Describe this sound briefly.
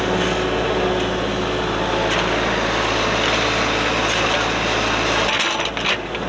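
Kubota mini excavator's diesel engine running steadily under working load, with a few sharp knocks spread through.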